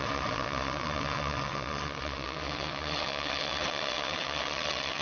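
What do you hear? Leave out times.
Case MX120 tractor's 5.9-litre Cummins diesel engine running as it pulls a plough.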